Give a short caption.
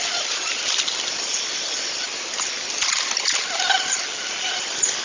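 Soft clicks and rustles of thin bamboo strips being woven by hand into a basket trap, with faint high chirps in the background.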